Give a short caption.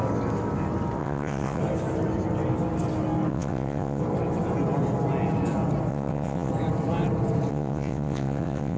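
Steady rumble of a FedEx cargo jet's engines as it climbs away after a low flyby, with background voices.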